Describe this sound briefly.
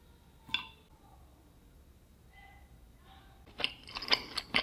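Kitchen handling sounds of food preparation.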